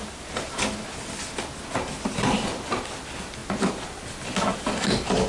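Cardboard product box being handled and its lid folded shut and pressed down: scattered light knocks, taps and scrapes, the loudest about two seconds in and near the end.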